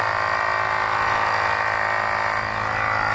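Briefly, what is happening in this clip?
Portable rechargeable tyre inflator's small electric compressor switching on abruptly and running with a loud, steady buzz as it pumps air into a car tyre, heading for its preset 32 psi.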